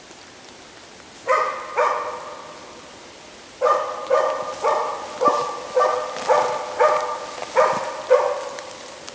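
Moose-hunting dog's bay barking (ståndskall), the dog holding a moose cow and calf at bay and barking steadily to mark where they stand. Two barks about one and a half seconds in, then a run of nine barks at roughly two a second, each fading out in an echo.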